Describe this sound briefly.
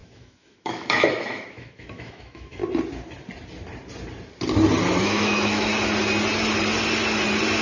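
Countertop blender blending chopped cucumber into a pepper purée: a few knocks and rattles first.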